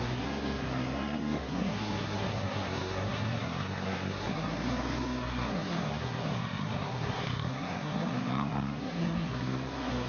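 Modified off-road competition 4x4's engine revving up and down over and over as it crawls up a steep, muddy bank, under a steady rushing noise.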